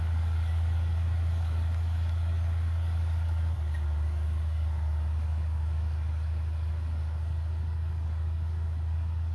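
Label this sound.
diesel engine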